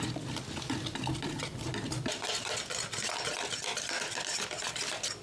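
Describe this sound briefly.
Wire whisk beating egg, water and flour-based chicken coating powder into a thick batter in a mixing bowl: rapid, irregular clicks and scrapes of the wires against the bowl.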